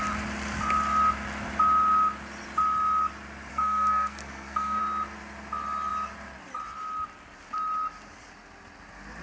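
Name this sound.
wheel loader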